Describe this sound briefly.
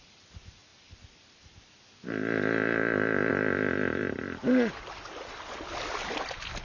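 Camel grunting.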